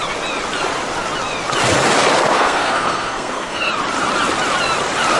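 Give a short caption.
Outdoor ambience of many short bird calls repeating in the background.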